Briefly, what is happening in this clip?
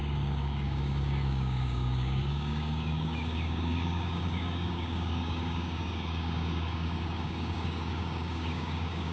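Kubota tractor's diesel engine running steadily while it pulls a rotavator through a flooded paddy.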